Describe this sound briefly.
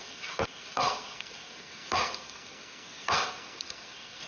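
Hatchet blows on wooden logs.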